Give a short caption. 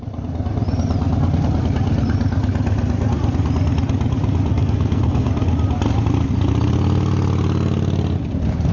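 Harley-Davidson V-twin motorcycle engines running in a low, dense rumble.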